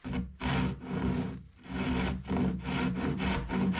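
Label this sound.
orbital sander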